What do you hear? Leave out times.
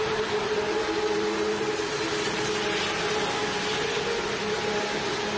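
Steady city traffic noise with a constant droning hum.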